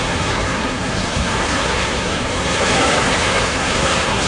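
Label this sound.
waves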